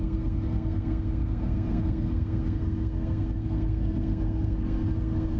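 Boeing 737-700's CFM56-7B turbofan engines at takeoff thrust, heard from inside the cabin over the wing during the takeoff roll: a loud, steady drone with a deep rumble under a constant hum.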